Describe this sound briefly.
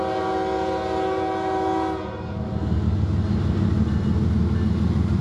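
A BNSF freight locomotive's air horn sounds the grade-crossing signal, long, long, short, long.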